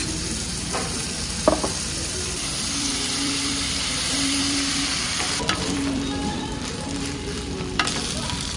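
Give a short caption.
Fried rice sizzling on a hot tabletop griddle as spatulas stir and scrape it across the plate, with a few sharp taps of a spatula on the metal.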